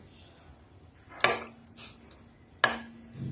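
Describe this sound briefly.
Metal utensil striking the rim of an aluminium cooking pot.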